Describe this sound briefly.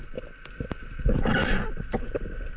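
Underwater sound heard through a camera housing: gurgling bubbles that swell now and then, with many scattered clicks and muffled knocks over a low rumble.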